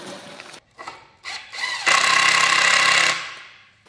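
A power tool runs for a little over a second in the middle, starting and stopping abruptly, after a few short knocks.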